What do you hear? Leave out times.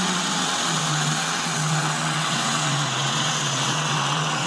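International Harvester hot farm pulling tractor's diesel engine running flat out under heavy load as it drags a weight-transfer sled.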